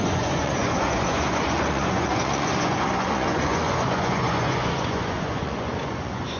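Road traffic on a wet street, buses and cars going by: a steady rushing noise with a low engine hum, fading toward the end.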